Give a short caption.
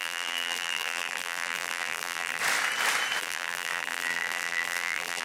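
A large audience applauding with dense, steady clapping, and several long, even-pitched whistles over it.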